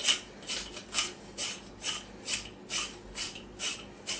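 Salt being added to a pot of soup from a hand-held salt dispenser: about ten short, evenly spaced strokes, roughly two a second.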